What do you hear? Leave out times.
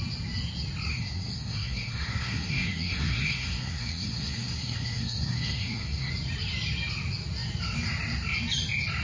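Forest ambience: a steady high-pitched insect drone throughout, with birds chirping on and off over it and a steady low rumble underneath.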